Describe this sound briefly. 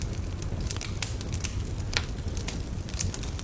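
Wood fire crackling.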